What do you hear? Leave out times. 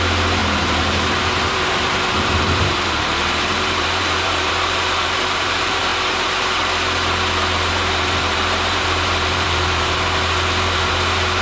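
Electric power tool's motor running steadily at full speed while an over-long bolt is cut to length.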